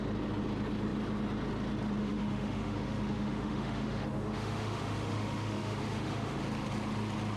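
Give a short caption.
Cub Cadet XT1 riding lawn mower running steadily at working speed.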